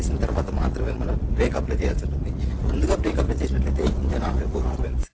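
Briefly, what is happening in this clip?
A man talking over a steady low rumble.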